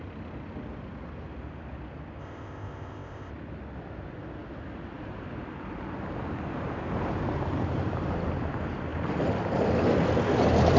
Burgstraße, Giebichenstein, Halle (Saale), Deutschland - Burgstraße, Halle (Saale) - cars passing on a cracked road
Burgstraße, Halle (Saale) - cars passing on a cracked road. [I used the Hi-MD-recorder Sony MZ-NH900 with external microphone Beyerdynamic MCE 82]